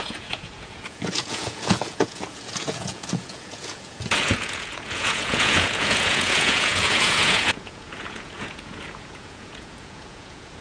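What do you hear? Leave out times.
A cardboard box being opened, with scattered crackles and clicks of tape and flaps.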